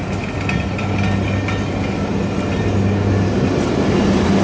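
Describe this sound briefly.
Peppercorn A1 Pacific steam locomotive 60163 Tornado hissing steam.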